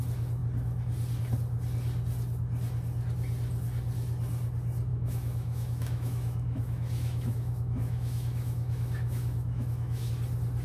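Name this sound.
hum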